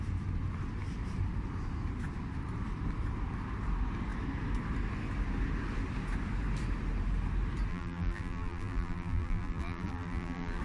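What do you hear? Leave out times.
Steady city street noise: road traffic with a low rumble, heard while walking along a sidewalk.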